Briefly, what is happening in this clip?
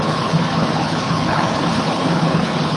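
Steady room noise: an even hiss over a constant low hum, with no distinct events.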